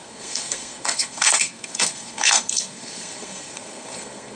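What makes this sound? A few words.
plastic parts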